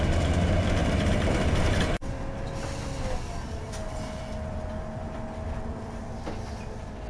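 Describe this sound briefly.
A bus horn honking.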